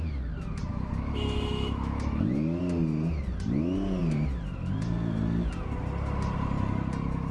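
Vehicle engine in traffic revving up and down several times in quick succession, its pitch rising and falling about once a second, with a brief horn-like tone about one and a half seconds in.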